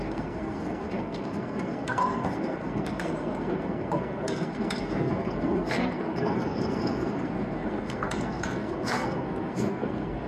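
A stainless steel dog bowl clinking as a pug eats from it: about five sharp metallic clinks, some ringing briefly, the loudest near the end, over a steady background hiss.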